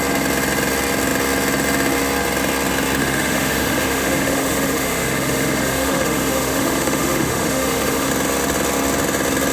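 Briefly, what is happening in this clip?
An engine running steadily on a fishing boat, a constant hum and drone.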